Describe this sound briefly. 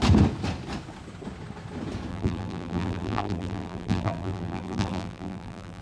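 Steel excavator bucket scraping and knocking against a dump truck's steel body as it digs out soil and stones, over the steady rumble of the diesel hydraulic excavator's engine. Irregular knocks come throughout.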